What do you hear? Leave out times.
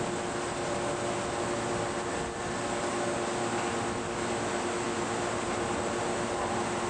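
Keisei 3700-series electric commuter train running through the station.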